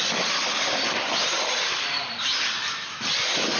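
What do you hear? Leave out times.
R/C monster truck running hard on a concrete floor: a steady high whine and hiss from its motor and tyres, broken by several sharp knocks as it tumbles, lands and hits the ramps.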